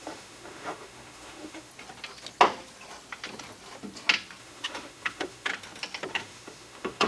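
Scattered clicks and knocks of hand tools working on a radiator mounting in a car's engine bay, with one sharper knock a little under two and a half seconds in and a run of small ticks near the end.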